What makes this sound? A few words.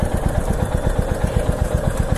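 motorcycle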